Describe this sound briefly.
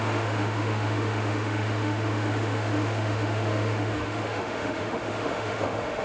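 Heavy diesel engine of road-building machinery running under load with a steady low note.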